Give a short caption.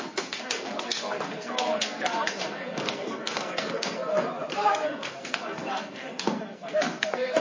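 Arnis sticks striking each other and the fighters' padded armour and helmets in quick, irregular flurries of knocks during a full-contact sparring bout, with onlookers' voices in the room.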